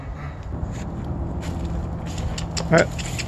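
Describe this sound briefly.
Irregular hoof clops of a miniature horse stepping on pavement as she is led, over a steady low hum.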